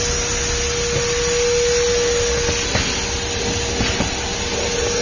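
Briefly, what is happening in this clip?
Vacuum cleaner running steadily.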